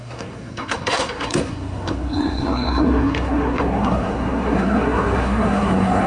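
A wooden front door's lock and latch clicking a few times as it is unlocked and pulled open. After that comes a steady outdoor background with a low hum.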